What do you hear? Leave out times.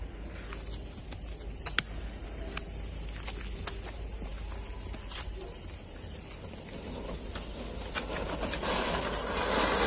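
Cone firework fountain (anar) hissing as it sprays sparks.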